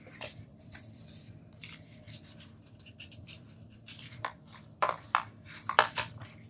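Paper sticker sheets rustling and scraping as they are handled and lifted, with a few sharper papery crackles about five to six seconds in as a sticker is taken off the sheet.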